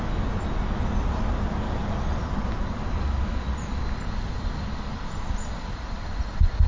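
Wind buffeting the microphone in a loud, uneven low rumble, with small birds chirping faintly and high now and then. Two low thumps come close together near the end.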